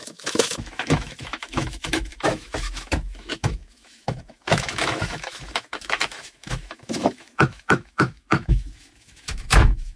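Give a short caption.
Repeated wooden knocks and thunks as split wooden boards and logs are handled and set against the dugout's plank walls and floor.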